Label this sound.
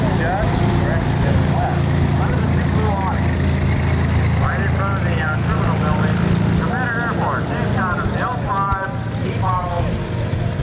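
light aircraft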